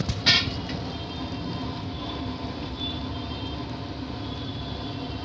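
Steady rumbling background noise of a commercial kitchen, with one sharp clink about half a second in.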